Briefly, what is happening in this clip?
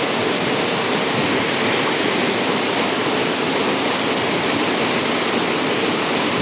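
Rushing water of an alpine mountain stream tumbling over rocks in a steady hiss.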